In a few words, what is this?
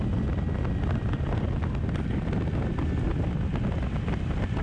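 motorcycle engine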